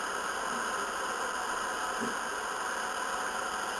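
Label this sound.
hair dryer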